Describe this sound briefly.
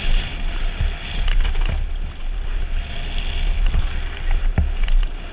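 Trek Remedy trail bike riding fast down a dirt trail: steady wind rumble on the microphone with the tyres and bike rattling over the ground and sharp knocks from bumps.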